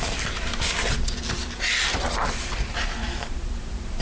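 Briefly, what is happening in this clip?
Paperback book being opened and leafed through: irregular rustling and flapping of the cover and paper pages as they are turned.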